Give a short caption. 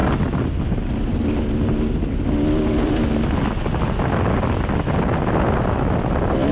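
Dirt bike engine running while being ridden, its pitch rising and falling over and over as the throttle is opened and closed, over a steady rushing noise.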